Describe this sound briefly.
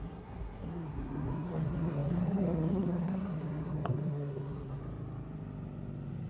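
Car engines accelerating hard away through the lot.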